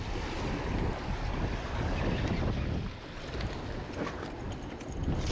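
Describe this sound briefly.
Wind buffeting the microphone in gusts, over surf washing against jetty rocks.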